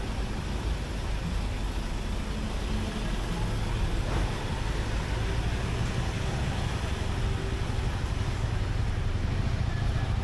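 City street traffic: motor vehicles running past, with a low engine rumble that grows louder toward the end.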